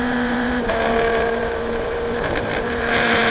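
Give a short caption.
Formula Renault 2.0 single-seater's two-litre four-cylinder engine, heard onboard at high revs under full throttle as a steady tone.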